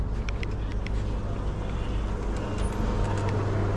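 Street traffic with a motor vehicle's engine running close by, a steady low rumble that grows louder near the end.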